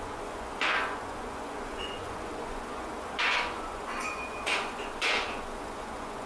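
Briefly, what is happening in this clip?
Glassware knocking and clinking as glasses and a bottle are handled on a counter.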